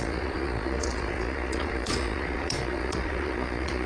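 A handful of sharp, short clicks and taps at irregular intervals, the loudest about two seconds in, over a low steady hum.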